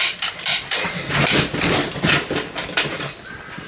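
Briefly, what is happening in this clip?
Toy pistols being fired.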